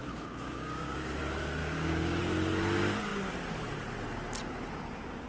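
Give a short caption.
A 125 cc motorcycle engine runs under wind and road noise.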